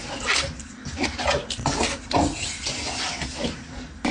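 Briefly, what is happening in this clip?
Wooden spatula stirring chicken pieces in yogurt in a karahi (wok).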